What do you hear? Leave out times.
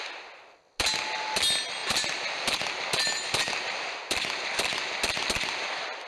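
Semi-automatic gunfire from a USPSA stage run: strings of fast shots, with steel targets clanging and ringing on hits.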